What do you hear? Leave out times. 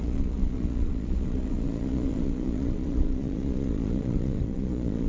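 Steady drone of a vehicle cruising on a highway: a low engine hum holding an even pitch with small shifts, over continuous road and wind noise.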